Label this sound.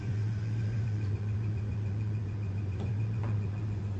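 car engine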